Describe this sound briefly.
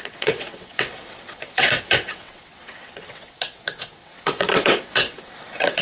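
Straight-bladed bench knife cutting and paring into cottonwood bark: a series of short cuts and scrapes at irregular intervals.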